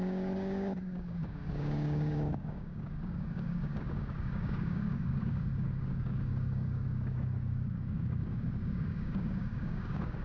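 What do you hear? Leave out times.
Opel Corsa OPC's turbocharged 1.6-litre four-cylinder, fitted with an aftermarket downpipe, pulling hard through the gears.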